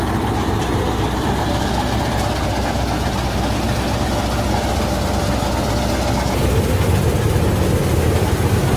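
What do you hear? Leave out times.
Gill 961 combine harvester running steadily as it cuts wheat.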